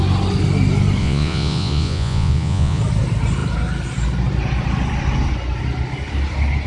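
Passing road traffic: a van and a motorcycle go by with a steady engine hum, then a concrete mixer truck's diesel engine rumbles, growing louder toward the end as it comes round the bend.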